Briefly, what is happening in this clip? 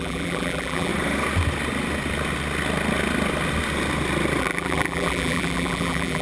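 A helicopter running close by on its skids on the snow.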